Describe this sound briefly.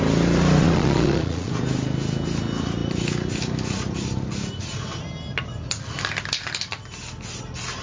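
Steel machete blade rubbed back and forth on a flat whetstone in quick, repeated sharpening strokes.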